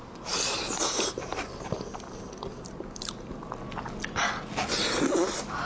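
Wet mouth sounds of someone biting into and chewing soft braised pig brain, with two louder noisy bursts of eating, one about half a second in and one about four and a half seconds in, and small smacking clicks between.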